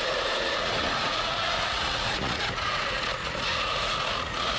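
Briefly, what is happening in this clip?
Radio-controlled cars running hard: a steady high whine from their motors and gearing, gliding up and down in pitch with the throttle, over a rough low noise.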